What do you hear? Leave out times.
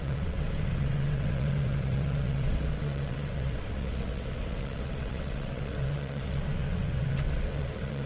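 Volvo ECR88 Plus compact excavator's diesel engine running, heard from inside the operator's cab, its note and loudness shifting now and then as the arm and bucket are worked by the hydraulics.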